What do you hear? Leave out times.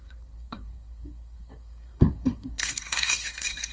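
Iced tea poured from a glass French press into a glass mason jar of ice: soft trickling with small ticks of ice.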